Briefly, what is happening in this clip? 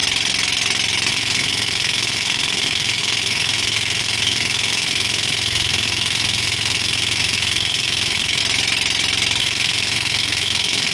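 Towing motorboat's engine running steadily at speed, mixed with the rush of wind and water.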